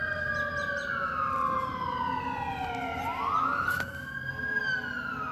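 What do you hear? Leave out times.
Fire apparatus sirens wailing.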